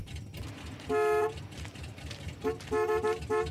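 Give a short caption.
A car horn honking.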